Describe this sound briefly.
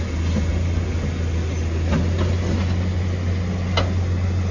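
Bulldozer's diesel engine running.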